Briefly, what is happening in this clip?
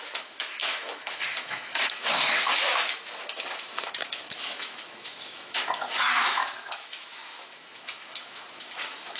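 A trapped mother raccoon growling and snarling in repeated loud bursts, two of them falling in pitch, while the metal wire cage trap rattles and clicks.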